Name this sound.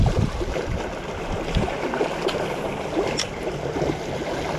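river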